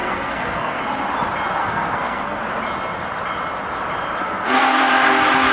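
Steam locomotive chime whistle of Union Pacific Big Boy No. 4014 sounding a loud, held chord of several tones, starting suddenly about four and a half seconds in over steady background noise.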